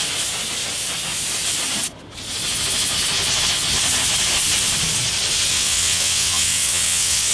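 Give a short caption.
Light, irregular clicks and taps of a stirring stick against a glass jar as paint is mixed.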